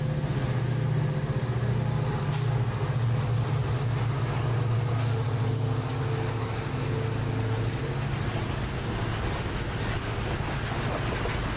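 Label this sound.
freight train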